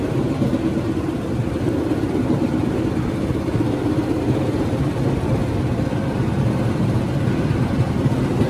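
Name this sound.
vehicle engine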